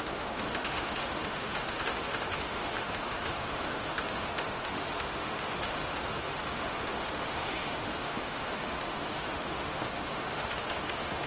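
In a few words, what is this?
rain, keyboard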